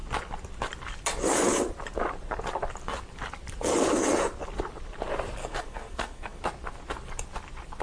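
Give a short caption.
Close-miked chewing of agar-agar noodles in cold soybean soup: a steady run of small wet mouth clicks.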